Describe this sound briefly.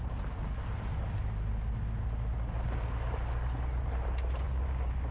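Wind rumbling on a microphone mounted outside a moving VW Kombi van, over the steady drone of the van running along a dirt road.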